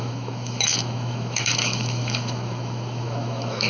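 A few faint, light handling clicks and taps, scattered and irregular, over a steady low hum.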